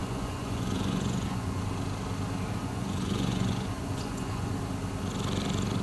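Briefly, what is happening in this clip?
A domestic long-haired cat purring steadily and contentedly close to the microphone.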